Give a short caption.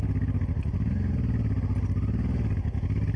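Honda Transalp 600's V-twin engine pulling steadily at low revs up a steep, loose rocky trail, low in the rev range where the rider finds a flat spot.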